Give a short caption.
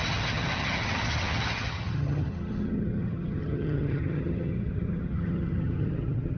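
Propeller aircraft engine noise.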